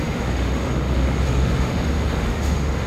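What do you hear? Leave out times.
Busy city street traffic.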